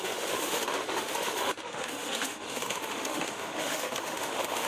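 Plastic toy dump-truck trailers loaded with toy vehicles rolling over gritty dirt ground: a continuous rattling grind of plastic wheels and loose toys, dipping briefly a couple of seconds in.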